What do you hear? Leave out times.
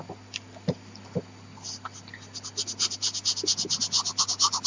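Pastel pencil scratching on black velour pastel paper in quick back-and-forth shading strokes.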